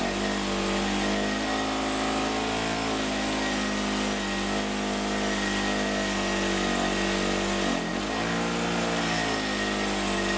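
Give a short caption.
Bench-mounted wire wheel running while a rusty steel motorcycle kickstand is pressed against it to strip the rust; the motor's hum dips in pitch now and then as the part loads the wheel.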